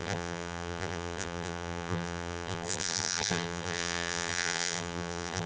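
Velcro (hook-and-loop) top strap of a VR headset being worked by hand: a few light taps, then a short crackling rip about two and a half seconds in, followed a second later by a softer rasp as the strap is pressed and pulled through its slot.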